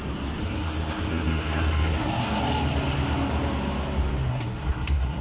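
A steady low rumble that swells and fades around the middle, with two light clicks of a metal spoon against the pot and glass bowl near the end.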